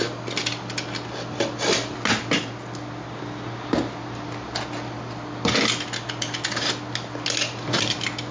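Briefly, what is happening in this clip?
A small cardboard parcel is opened by hand with a snap-off utility knife: scattered clicks, blade scrapes and tape tearing.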